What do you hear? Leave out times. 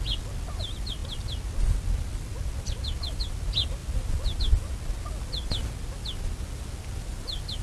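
Bird calling: short, high, falling chirps given singly or in quick runs of two to four, over a low background rumble.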